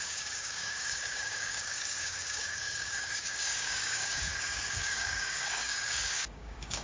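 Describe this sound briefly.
Metal radio chassis plate being cleaned: irregular scraping and scrubbing strokes on the metal.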